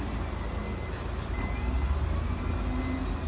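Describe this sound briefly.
Heavy diesel construction machinery running under load.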